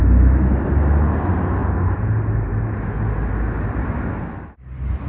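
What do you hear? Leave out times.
Outdoor background noise.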